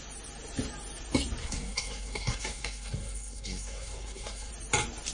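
A spoon tapping and scraping a ceramic bowl of mashed potato while eating: a few light, irregular clicks over soft low eating sounds.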